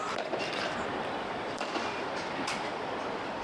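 Four sharp cracks or knocks at uneven intervals, the third one fainter, over a steady outdoor background hiss.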